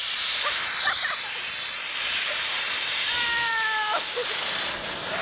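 Compressed-air blow gun hissing loudly and steadily. A little past halfway, a held, high, squeal-like cry sounds for just under a second over the hiss.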